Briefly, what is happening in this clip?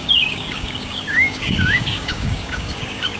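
Many small birds chirping and twittering in a chorus of short high calls.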